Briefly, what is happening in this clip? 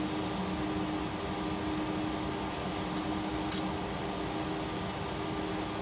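Steady cockpit noise of a Cessna Citation Latitude business jet in flight: airflow rush and an even engine and systems hum.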